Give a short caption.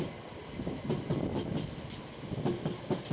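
Southern multiple-unit passenger train running past close by.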